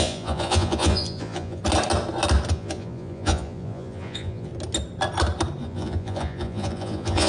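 Stainless steel stovetop moka pot being handled and put together: irregular metal clicks and clanks of its parts and hinged lid, the loudest a little after the start, around one and a half seconds in and near the end.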